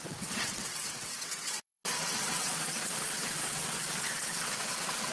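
A motor running with a steady low hum after a brief dropout to silence about one and a half seconds in. Before the dropout there is general outdoor background noise with a few faint clicks.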